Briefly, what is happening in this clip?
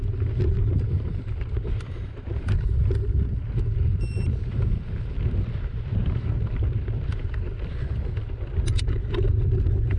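Mountain bike climbing a rocky dirt singletrack: a steady low rumble of wind and trail vibration on the bike-mounted camera's microphone, with scattered clicks and rattles from tyres on gravel and the bike itself.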